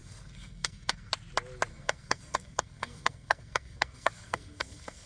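A rapid, even series of sharp slaps, about four a second, lasting several seconds and fading out near the end.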